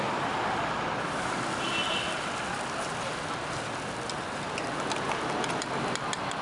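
Steady roadside traffic noise, with a few sharp clicks in the second half.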